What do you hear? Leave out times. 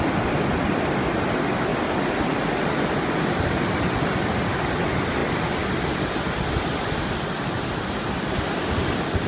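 Ocean surf breaking on a beach.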